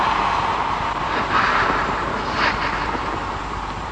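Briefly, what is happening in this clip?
A steady, wind-like rushing noise from a film soundtrack.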